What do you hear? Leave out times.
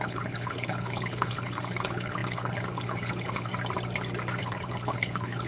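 Aquarium water bubbling and trickling, a steady crackle of small splashes, over a constant low hum.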